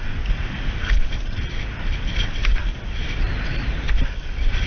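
Skate skis gliding and scraping on packed snow, with pole tips clicking as they are planted, while wind rumbles on the camera microphone. The sound swells about every second and a half with each stride.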